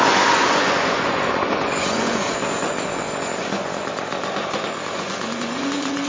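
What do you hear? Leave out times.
Electric RC model airplane's motor and propeller running in flight: a steady rushing drone that fades gradually.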